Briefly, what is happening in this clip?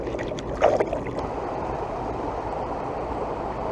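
Steady rush of water from a small waterfall spilling into a pond.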